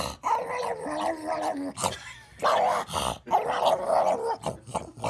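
A puppy vocalizing in a series of wavering, drawn-out calls with short breaks between them.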